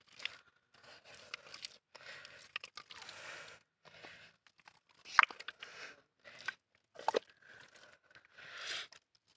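Hands squelching and pulling through thick wet mud, in irregular bursts with short gaps and a few sharp wet smacks.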